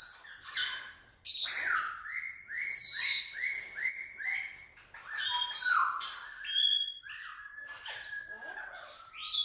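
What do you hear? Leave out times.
Goffin's cockatoo calling in a long, varied string of chirps, gliding whistles and harsh squawks.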